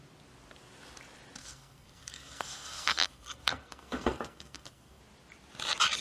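Scattered scrapes, clicks and rustles of a cat's fur and clothing rubbing close to the microphone as the cat pushes up against the person filming. The loudest bursts come about two seconds in and again near the end.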